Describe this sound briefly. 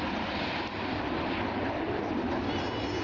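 Four Su-27 fighters flying past in formation, their twin AL-31F turbofan engines making a loud jet roar.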